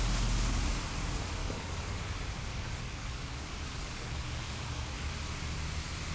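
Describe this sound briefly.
Steady rushing hiss of aquarium water with aeration bubbling.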